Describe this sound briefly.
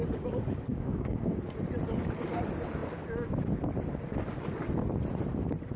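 Wind buffeting the microphone over sea water splashing and slapping around an inflatable boat as swimmers are pulled aboard, with voices calling out now and then.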